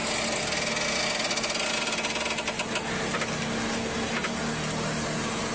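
A steady engine hum, with scattered sharp clicks from the front suspension as the wheel is rocked. The mechanic takes the clicking for a worn stabilizer bar end link.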